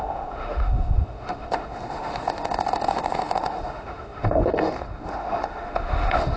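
Baitcasting reel clicking rapidly for about two seconds as it is handled and cranked, with scraping sounds and a few sharp knocks around it.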